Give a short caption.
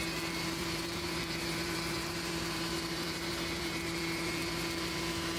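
Spindle shaper running, with a power feeder pushing a board past the profile cutter: steady machine running and wood-cutting noise.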